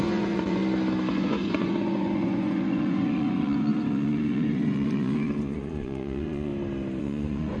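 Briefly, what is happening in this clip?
Aprilia Tuono V4 1100 Factory's V4 engine through an SC Project SC1-R exhaust, pulling hard with the pitch stepping down at each upshift.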